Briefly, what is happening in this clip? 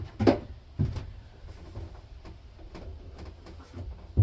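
Hand tools clicking and knocking against the steel steering linkage of a Craftsman YT4000 lawn tractor as its tight bolts are worked loose: a few scattered clicks and clunks.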